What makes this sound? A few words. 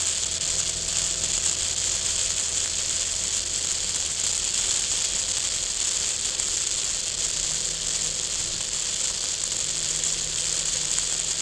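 vehicle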